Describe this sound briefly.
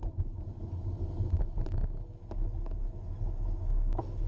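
Steady low rumble of a bicycle rolling on pavement, with tyre and wind noise picked up by a camera mounted on the bike or rider.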